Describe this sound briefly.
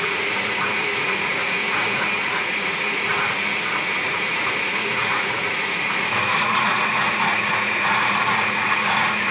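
Countertop blender running steadily, its jar full of a creamy lulo and milk mixture.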